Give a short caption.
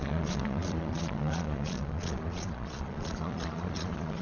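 A knife sawing through a freshly caught barracuda on rock, a quick run of short crunching, scraping strokes as the blade cuts through flesh and bone. A steady low rumble runs underneath.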